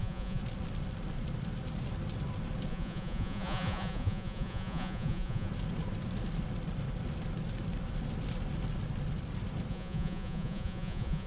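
Car cabin road noise while driving on a wet road in the rain: a steady low rumble from the tyres and engine, with a brief louder hiss about four seconds in.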